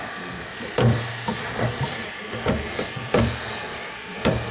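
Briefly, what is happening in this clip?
Hot water swirling and sloshing in a water tornado maker's container, with a faint low hum underneath and several knocks as it is stirred and handled.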